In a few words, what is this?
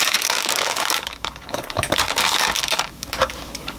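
baking paper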